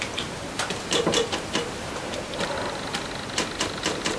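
Paintbrush dabbing acrylic paint onto a painting board: faint, irregularly spaced ticks and taps.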